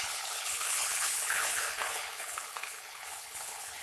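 Wet onion paste sizzling hard in hot oil with whole cumin seeds in a kadai, just after going in, with a wooden spatula stirring and scraping now and then. The sizzle slowly dies down.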